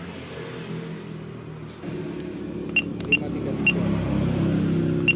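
Keypad beeps of a handheld EDC card terminal as an account number is keyed in for a bank transfer: six short, high single beeps, three spaced about half a second apart, then a quicker run of three near the end. Under them a low steady rumble grows louder about one and a half seconds in.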